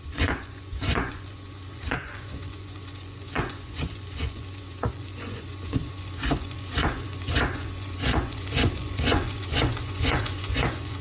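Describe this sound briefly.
Cleaver chopping an onion on a plastic cutting board.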